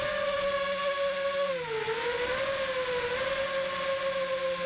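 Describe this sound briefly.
FPV quadcopter's electric motors and propellers recorded on board.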